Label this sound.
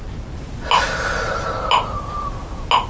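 metronome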